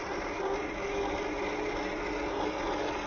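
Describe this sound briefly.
1/10-scale RC Land Rover Series III crawler's electric motor and gear drivetrain whirring steadily as it crawls through loose sand, with a wavering mid-pitched whine.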